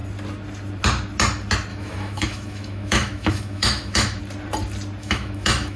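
Metal spoon clinking against the sides of a glass bowl while stirring minced chicken: about ten sharp, irregular clinks.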